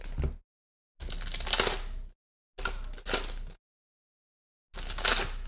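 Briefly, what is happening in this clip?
Foil trading-card packs being torn open and their wrappers crinkled by hand, in about five short bursts with silence between them.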